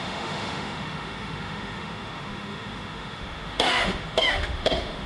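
A steady hiss, then, about four seconds in, three short, loud vocal outbursts in quick succession, each falling in pitch.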